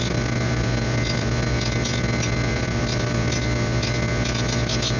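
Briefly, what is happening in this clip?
Surface grinder running, its wheel grinding the rounded rear of a steel Mauser receiver: a steady motor hum under a hiss with a fine crackle of wheel contact.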